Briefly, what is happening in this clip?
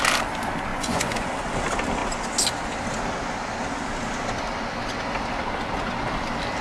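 A Jeep driving slowly over a gravel trail, heard from inside the cab: steady engine and tyre noise with loose rattles and scattered sharp knocks from the rough ground.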